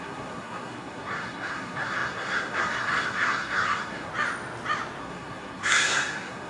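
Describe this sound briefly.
American crows cawing from treetops, in repeated bouts of short caws separated by pauses.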